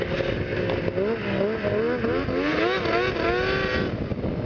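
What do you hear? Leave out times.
Yamaha V-Max 700 SX snowmobile's two-stroke engine revving up and down as the sled rides across snow and climbs slopes. Its pitch rises and falls repeatedly with the throttle, heard close from on board the sled.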